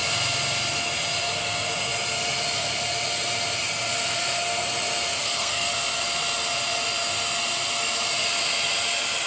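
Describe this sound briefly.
Bagless canister vacuum cleaner running steadily: a high motor whine over rushing airflow as its hose sucks up spilled baking soda.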